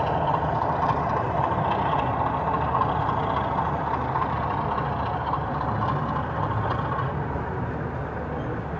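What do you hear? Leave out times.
Model diesel locomotive and its train running along the layout track.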